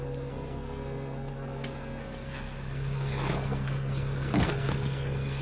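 City bus engine idling with a steady low hum. A brief cluster of sharp knocks comes about four and a half seconds in.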